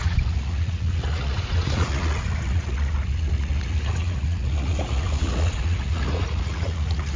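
Steady wind noise on the microphone, with small waves washing at the water's edge.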